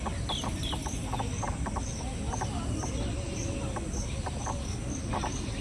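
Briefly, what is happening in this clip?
Natural ambience of insects and birds: a steady high insect buzz with scattered faint bird calls.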